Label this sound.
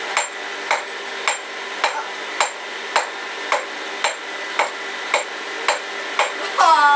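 hammer on anvil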